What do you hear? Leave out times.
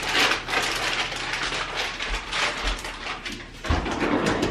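Kitchen work at the stove and counter.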